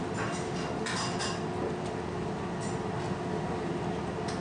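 Restaurant room noise: a steady hum with a few short clicks and clatters of dishes and cutlery.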